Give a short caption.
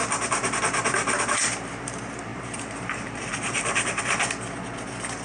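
Small metal battery contact being rubbed by hand with sandpaper, rapid back-and-forth scraping strokes, to clean off rust so it will conduct.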